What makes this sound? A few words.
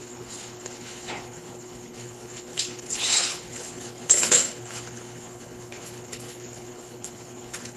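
cordless drill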